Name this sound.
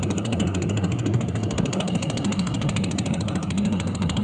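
boat engine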